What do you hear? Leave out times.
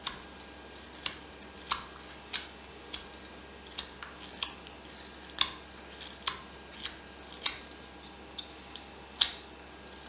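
Carving knife slicing shavings from a butternut blank.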